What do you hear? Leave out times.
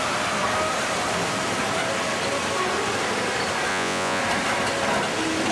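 A gold dredge's bucket line running, with water and gravel pouring off its steel buckets: a loud, steady rush over the machinery.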